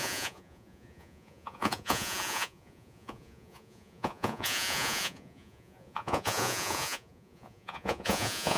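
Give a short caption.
Cordless drill-driver backing out the rusted screws of a TV's rear cover, running in about ten short bursts with pauses between them.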